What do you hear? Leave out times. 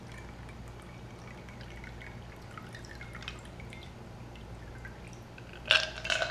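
Stirred cocktail poured from a glass mixing glass through a strainer into a cocktail glass: a faint trickle and drips.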